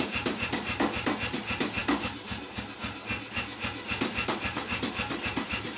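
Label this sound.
power hammer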